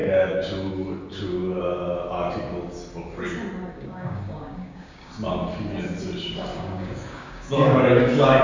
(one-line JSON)
{"title": "Apartment der kunst, Munich - In the gallery", "date": "2014-05-10 14:45:00", "description": "In the gallery, Openning", "latitude": "48.15", "longitude": "11.58", "altitude": "519", "timezone": "Europe/Berlin"}